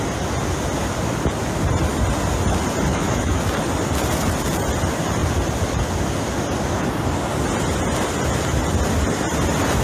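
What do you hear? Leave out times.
Hurricane-force wind and driving rain.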